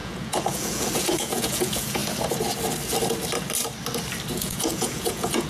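Screwdriver working the Phillips head screw out of the magneto on a 2hp Briggs & Stratton engine: scattered light metallic clicks and taps at irregular intervals as the screw is turned and the tool shifts against the engine parts.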